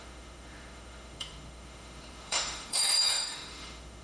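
Metal spoons set down against dishware with two sharp clinks, about two and a half and three seconds in. The second is louder and rings briefly. A light click comes a little earlier.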